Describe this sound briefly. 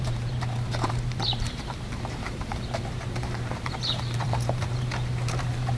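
Hooves of a Quarter Horse mare walking on gravel and dirt, a steady series of hoof steps over a steady low hum.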